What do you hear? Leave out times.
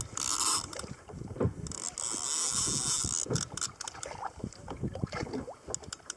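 Multiplier fishing reel's ratchet clicking in bursts.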